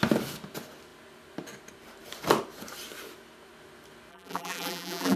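Small cardboard box being handled and turned over on a rubber workbench mat: a few knocks and a scraping, rustling stretch near the end.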